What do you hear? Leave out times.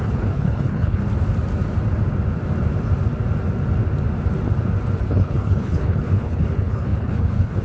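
Steady low rumble of wind buffeting the microphone over open water, with a faint, even engine hum underneath; no horn sounds.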